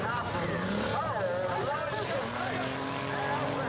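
Several enduro race cars' engines running and revving together as the pack goes round, their pitch rising and falling, with people's voices mixed in.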